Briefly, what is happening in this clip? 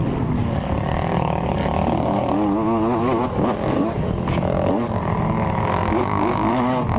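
Motocross dirt bike engine running hard, its pitch rising and falling again and again as the throttle is worked over the rough track, with wind rushing over the helmet-mounted microphone.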